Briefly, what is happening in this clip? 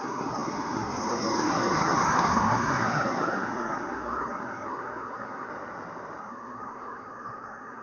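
A vehicle passing by.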